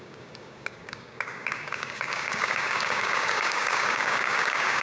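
Audience applause: a few scattered claps about a second in, building within a couple of seconds into steady clapping.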